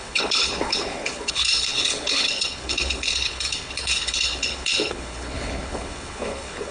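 Light metallic clicks and clinks from a steel welding ground clamp and a small nut being handled while a wire is fastened to the clamp's terminal bolt. A quick, irregular run of them starts about half a second in and stops a little past the middle.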